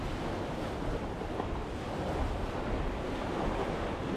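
Waves washing in on a beach shore, with steady wind buffeting the microphone.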